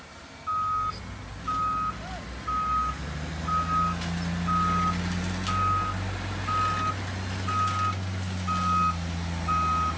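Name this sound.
reversing alarm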